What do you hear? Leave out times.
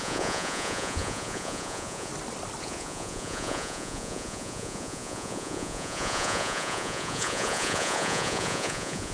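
Gentle waves lapping against a rocky shore.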